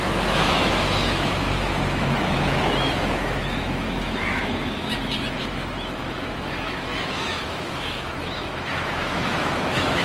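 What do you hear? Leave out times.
Surf breaking and washing onto a sandy beach: a steady wash of waves that swells and eases.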